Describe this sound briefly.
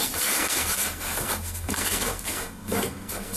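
Large corrugated cardboard box being unfolded and folded into a stool by hand: rustling, creasing and repeated knocks of cardboard flaps.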